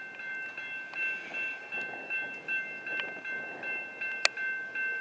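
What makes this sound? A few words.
crossing bell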